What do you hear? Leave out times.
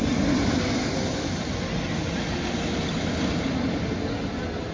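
Velocicoaster's steel roller coaster train running along its track.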